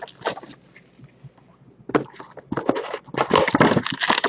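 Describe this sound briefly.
Trading-card hobby boxes being torn open by hand: plastic shrink wrap crinkling, cardboard ripping and wrapped card packs being handled and set down on the table, in irregular crackly bursts with two short pauses.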